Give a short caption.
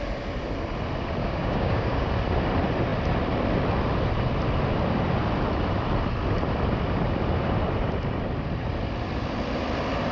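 Car driving on wet asphalt: steady engine hum with tyre and road noise.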